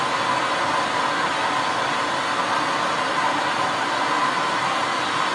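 MAP gas hand torch burning steadily with its trigger held open: a continuous, even flame hiss, heating a piece of metal to orange heat for hardening.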